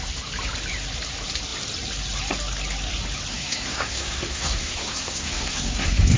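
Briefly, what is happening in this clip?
A shallow stream trickling over rock, faint and steady, with scattered small drips.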